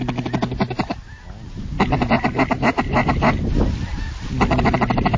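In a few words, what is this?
duck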